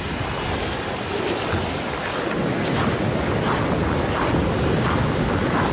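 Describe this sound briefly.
Surf breaking and washing up a shore, with wind blowing on the microphone.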